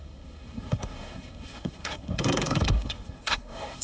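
Hands rummaging around the inside of a car, with a few short knocks and clicks and a louder noisy burst of about half a second a little past the halfway point, over the low hum of the car's idling engine.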